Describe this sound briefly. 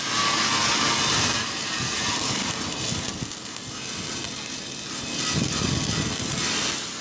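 Stick-welding (shielded metal arc) arc crackling and hissing steadily as a bead is run along a horizontal seam on a steel tank, the noise swelling and dipping in loudness.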